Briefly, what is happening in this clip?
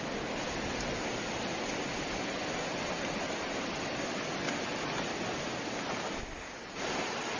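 Steady rush of a fast, muddy river running over rocks in rapids.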